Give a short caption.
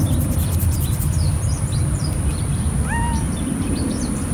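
Outdoor ambience.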